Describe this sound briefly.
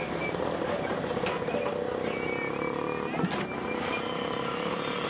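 A small engine running steadily at an even pitch, with a couple of sharp knocks.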